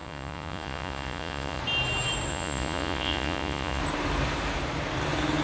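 Street traffic noise fading in: a steady low rumble of vehicles, with a couple of brief faint high tones about one and a half and three seconds in.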